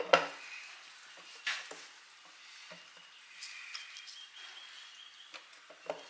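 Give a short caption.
Metal tools clanking and clinking against the Ford flathead V8's block and intake manifold.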